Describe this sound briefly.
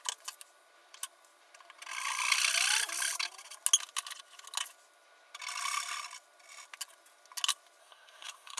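Hand sanding of a small laminated ebony-and-walnut bench dog.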